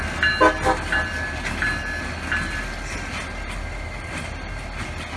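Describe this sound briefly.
EMD SD40-3 and GP38-2 diesel locomotives running light.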